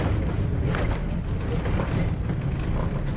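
Old Lisbon electric tram running along its rails, heard from inside the front of the car: a steady low rumble with rattles and clicks about half a second and about a second in.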